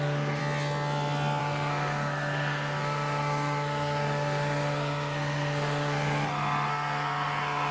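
Thickness planer running with a steady electric hum and buzz while reclaimed timber boards feed through it. Its tone shifts slightly about six and a half seconds in.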